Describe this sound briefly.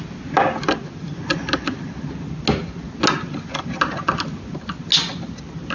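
Irregular sharp plastic clicks and small scrapes as a small screwdriver pries at the front cover of a plastic wall light switch.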